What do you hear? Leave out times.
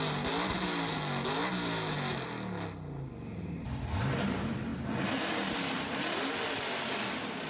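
Cadillac Escalade's turbocharged V8 free-revving while parked, blipped up and down in a quick series of revs through an H-pipe exhaust.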